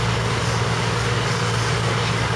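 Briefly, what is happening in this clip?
Heavy diesel engine idling steadily, a constant low drone with no change in speed.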